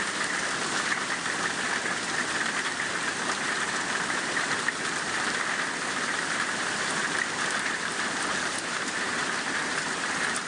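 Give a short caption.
Hailstones falling and striking the ground and nearby surfaces in a dense, steady hiss.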